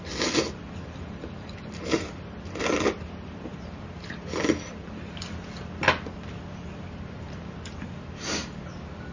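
Thin wheat noodles in broth (janchi guksu) being slurped in several short bursts, with a sharp click near the middle.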